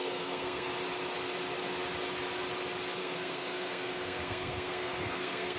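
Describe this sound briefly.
Metal lathe running steadily with a constant hum while a thread is cut into a large steel shaft.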